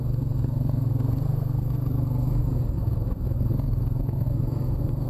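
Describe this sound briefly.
Honda ATV's single-cylinder four-stroke engine running at a steady pace while riding across rough grassland.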